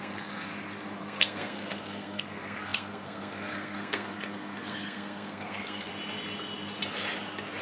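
Fingers mixing rice on a stainless steel plate: soft squishing with scattered clicks and scrapes against the metal, then chewing near the end. A steady low hum runs underneath.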